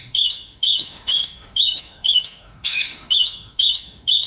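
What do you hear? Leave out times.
Caged long-tailed shrike (cendet) calling: a fast, rattling chatter in long bursts.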